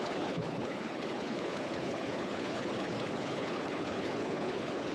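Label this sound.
ocean waves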